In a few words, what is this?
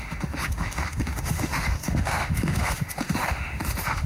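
horse hooves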